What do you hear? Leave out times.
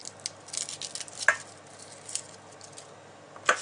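Small clicks and rustles of garlic cloves being handled.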